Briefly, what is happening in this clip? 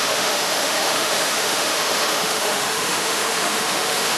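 Gas brazing torch flame hissing steadily while brazing a cracked cast-iron exhaust manifold with brass rod.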